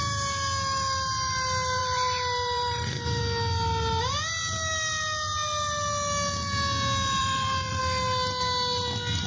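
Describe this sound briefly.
A fire engine's siren, one continuous tone that slowly falls in pitch.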